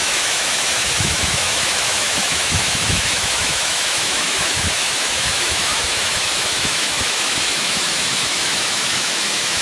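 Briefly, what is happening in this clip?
Waterfall pouring over rock into a pool: a steady, unbroken rush of falling water.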